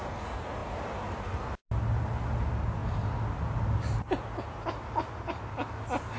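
Outdoor background noise with a steady low hum, broken by a brief dropout about one and a half seconds in. In the second half comes a quick string of short chirps, each sliding in pitch.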